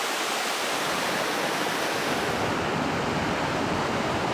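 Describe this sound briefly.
Waterfall rushing close by: a steady hiss of falling water.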